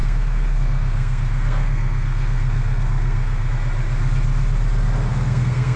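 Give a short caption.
A loud, steady low hum with a fast flutter that cuts off abruptly.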